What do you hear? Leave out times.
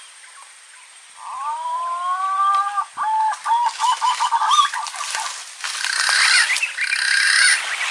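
A bird-call speaker playing a lure of green pigeon (punai) calls.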